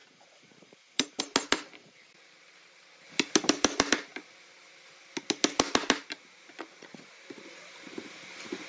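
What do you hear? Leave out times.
Wooden mallet striking a wood-handled chisel, chopping a mortise into a hardwood slab.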